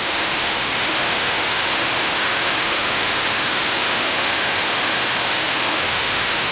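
Jet engine running at high power on a test stand: a steady, even roaring hiss that fades in at the start and fades out near the end.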